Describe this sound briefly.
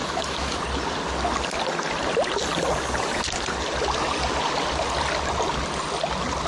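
River water running steadily, with a few scattered small clicks and taps.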